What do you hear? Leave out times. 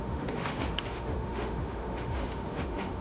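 Biting and crunchy chewing of a veggie sub wrapped in iceberg lettuce: many irregular crisp crackles of the leaves breaking between the teeth.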